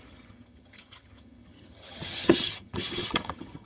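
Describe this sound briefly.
Fingernails picking and peeling stickers off a clear plastic mug box: scattered sharp clicks and taps of nails on flexing plastic.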